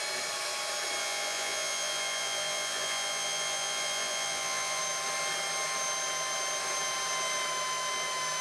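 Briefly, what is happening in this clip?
A FLEX SBG 4908 metal-cutting band saw spins up and runs steadily, sawing through a toothed XL timing-bar profile.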